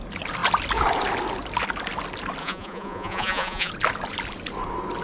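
Pool water splashing and sloshing as a person scoops and slaps it with his hands, in two bouts of irregular splashes.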